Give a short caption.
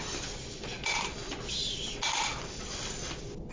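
M&M candies dropping from straws into clear drinking cups and onto the tabletop.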